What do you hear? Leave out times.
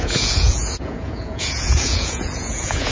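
Aerosol spray-paint can hissing in long strokes with short breaks between them, as the sketch lines of graffiti letters are sprayed onto a wall.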